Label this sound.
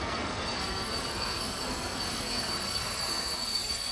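freight train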